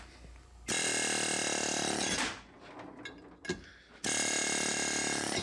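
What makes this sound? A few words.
power tool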